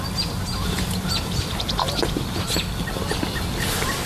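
Close-miked chewing and wet mouth clicks from eating a slice of cauliflower-crust pizza, with one sharp click a little over two seconds in, over a steady low hum.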